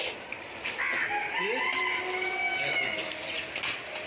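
A rooster crowing once, a call of about two seconds that rises at the start and then holds, with a sharp knock near the start and another near the end.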